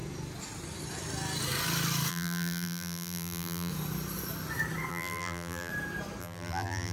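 Street traffic: a steady engine hum that swells as a motorcycle passes about one and a half to three and a half seconds in. Near the end a rooster starts crowing.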